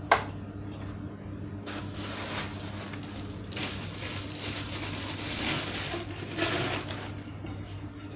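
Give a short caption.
Plastic vacuum cleaner attachments being handled and fitted, with rustling plastic packaging and plastic parts knocking on a tiled floor, coming in irregular bursts.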